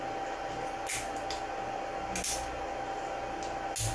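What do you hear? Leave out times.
Sharp plastic clicks and snips at irregular intervals, about a dozen, as flush cutters and pliers trim a freshly 3D-printed plastic bearing ring, over a faint steady hum.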